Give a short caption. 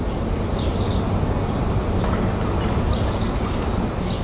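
Outdoor ambience.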